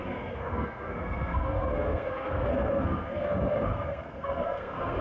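Aircraft engines running loud overhead at an airshow, a steady rumble that swells and eases, dipping about a second in and again near the end.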